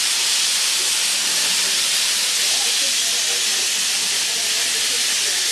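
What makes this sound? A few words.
steam locomotive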